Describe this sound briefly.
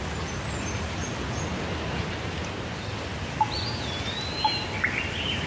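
Steady rain falling on foliage.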